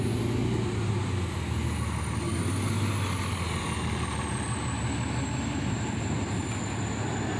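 Vehicle running with a steady low hum and a thin high whine that rises in pitch about a second in, then slowly eases back down.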